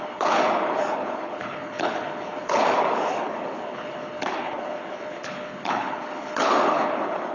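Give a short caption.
Padel ball hit over and over, by the racket and off the glass walls and court floor.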